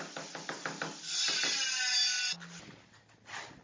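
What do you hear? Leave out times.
Notched trowel scraping and combing tile adhesive on the floor in repeated short strokes.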